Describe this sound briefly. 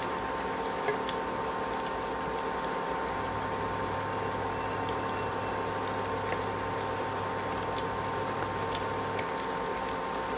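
Mung dal mathri deep-frying in hot oil: a steady bubbling sizzle with faint scattered crackles, the oil foaming heavily because it is unfiltered.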